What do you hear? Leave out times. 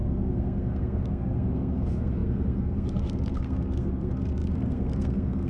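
Party fishing boat's engine running steadily, a low hum made of several even tones, with a few faint clicks on top.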